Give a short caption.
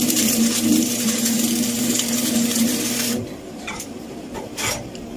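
Stick (arc) welding on a steel pipe elbow: the electrode's arc buzzes and crackles steadily.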